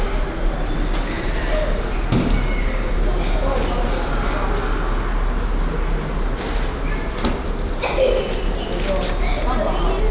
Walk at the station, From the station hall to the station platform, The train runs through